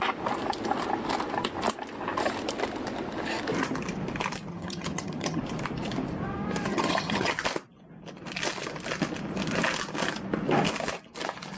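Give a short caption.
Plastic gift packaging crinkling and tearing as it is opened by hand, among irregular clicks and taps of handling.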